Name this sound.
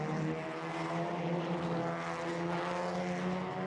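race car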